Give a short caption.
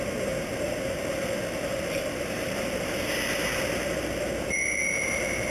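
Indoor ice hockey rink sounds: a steady hum with the scrape of skates on ice.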